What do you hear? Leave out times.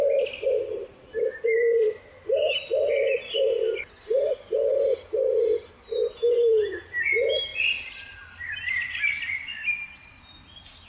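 Several wild birds chirping and singing.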